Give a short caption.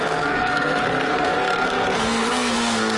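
Motorcycle engine heard from on the bike.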